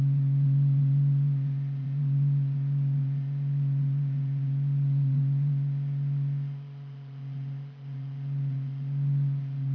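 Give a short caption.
Sonified helioseismology data from the SOHO and SDO missions: acoustic pressure waves resonating inside the Sun, shifted up in frequency into a low, resonant pulsing hum. It begins abruptly and swells and fades slowly in loudness.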